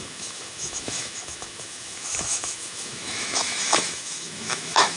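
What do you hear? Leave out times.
Fingertips and nails handling a plastic flip phone case: faint scratching and small clicks on the clear plastic shell and its patterned insert.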